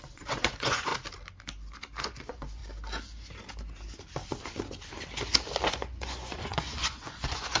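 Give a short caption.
Paper rustling and crinkling in irregular bursts as banknotes are slipped into cash envelopes and the folder's envelope pages are turned.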